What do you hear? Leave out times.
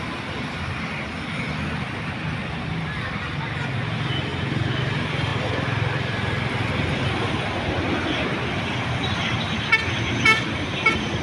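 Steady road traffic noise that swells gradually.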